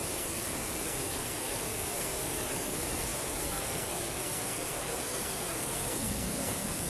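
Steady rush of a fast mountain river tumbling over boulders in a gorge, an even, unbroken noise with no distinct splashes.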